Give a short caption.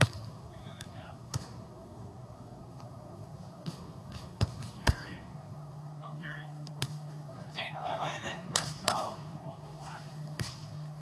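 A volleyball being struck by hands and forearms in a sand volleyball rally: scattered sharp smacks.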